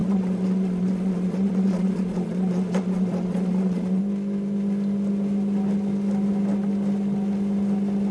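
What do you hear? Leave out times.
Getra HR6 universal fritter, converted into a durian pulp separator, running steadily: its 950-watt electric motor hums at a constant pitch while it pushes durian flesh out through the sieve.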